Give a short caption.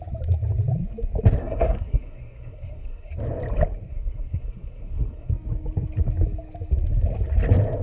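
Water moving against an underwater camera: a constant low rumble with several brief, louder gurgling swishes.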